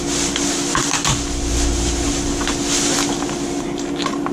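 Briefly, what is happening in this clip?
Scattered sharp clicks and taps of metal tongs and a knife against a plastic cutting board, with rustling crackles as the shell of a cooked slipper lobster is pried apart by hand. A steady low hum runs underneath.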